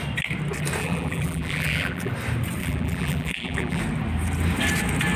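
Two sharp snips of hand pruning shears cutting through rose stems, about three seconds apart.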